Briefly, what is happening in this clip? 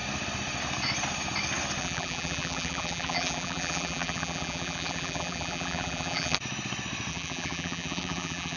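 A steady low motor-like rumble over a faint even hiss, with a few light clinks.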